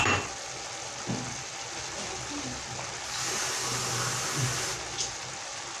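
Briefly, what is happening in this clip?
Tomato sauce with garlic and parsley frying in a non-stick frying pan, a steady low sizzle with scattered sharp pops and spits.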